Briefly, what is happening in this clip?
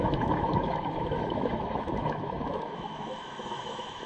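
Scuba regulator breathing underwater.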